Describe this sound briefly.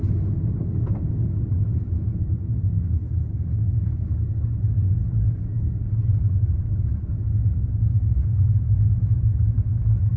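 Cabin noise inside an Airbus A340 close to the ice near landing.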